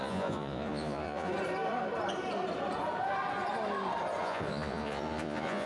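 A basketball being dribbled on a hardwood court, with players' shoes on the floor, under a steady background of voices in the arena.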